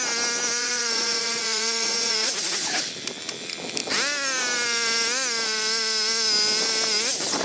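Gas-powered ice auger drilling through lake ice, its small engine running at high, steady revs. It eases off about two and a half seconds in, revs back up about a second and a half later, and drops again near the end.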